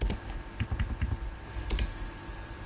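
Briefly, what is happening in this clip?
Computer keyboard typing.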